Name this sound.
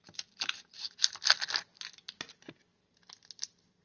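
crinkling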